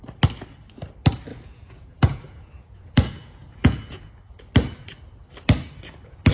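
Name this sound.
basketball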